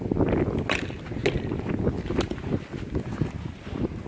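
A few sharp knocks of a hurley striking a sliotar and the ball hitting a wall, the loudest about a second in, over wind rumble on the microphone.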